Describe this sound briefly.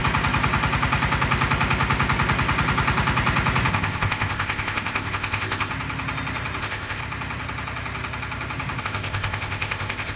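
Engine of an HF150W trailer-mounted water well drilling rig running steadily under hydraulic load while the drill mast is lowered, with a fast, even pulse.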